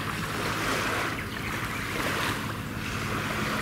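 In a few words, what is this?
waves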